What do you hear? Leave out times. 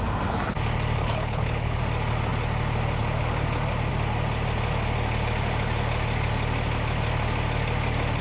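A motor vehicle engine idling with a steady low hum.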